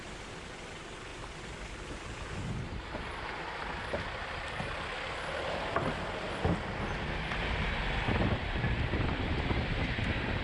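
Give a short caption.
Off-road vehicle driving on a rough track: steady engine and road rumble with scattered knocks.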